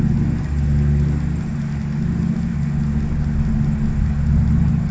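A steady low motor hum, holding several fixed low pitches, with a faint hiss over it.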